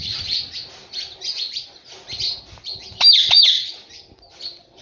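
Rose-ringed (Indian ringneck) parakeet chattering in a run of short, scratchy chirps, with two loud, sharp calls in quick succession about three seconds in.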